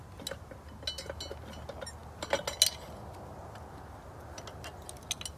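Scattered light metallic clicks and clinks of a wrench working the bolts on the top of a cast-iron pitcher pump, with a pair of sharper clicks near the middle.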